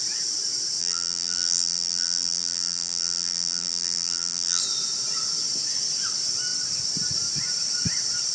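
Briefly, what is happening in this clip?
Rainforest evening chorus: a steady high-pitched insect drone.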